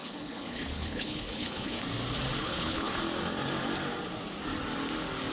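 A motor vehicle engine running, with general street noise.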